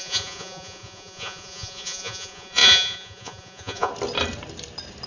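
A spatula stirring vegetables in a cooking pot, with faint scattered scrapes. About two and a half seconds in comes one sharp, ringing clink, the loudest sound, then a few more soft scrapes.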